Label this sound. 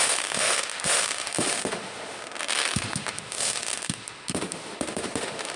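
fireworks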